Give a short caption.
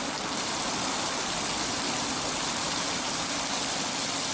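Ground-level splash fountain.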